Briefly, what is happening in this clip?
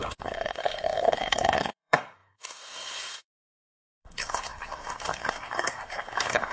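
Water poured into a glass teapot over loose tea leaves, the pitch of the filling rising slightly.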